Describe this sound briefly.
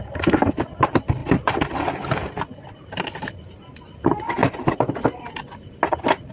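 Thin steel E and I transformer core laminations clicking and clinking against each other and the workbench as they are handled, in irregular sharp clicks, some in quick clusters.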